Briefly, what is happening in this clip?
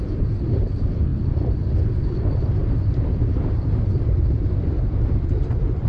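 Steady wind rushing over an action camera's microphone on a moving road bike at about 15 mph, a low rumble with no breaks.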